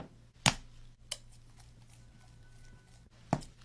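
Four short, sharp knocks of objects and tools being set down on a hard work surface during paint mixing; the loudest comes under a second in, the last near the end.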